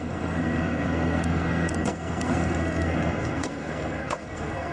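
Steady hum of radio-controlled model warships running on the water, broken by three sharp cracks: one about two seconds in, then two more close together near the end.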